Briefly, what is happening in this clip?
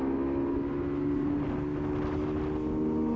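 Small fishing boat's outboard motor throttling up.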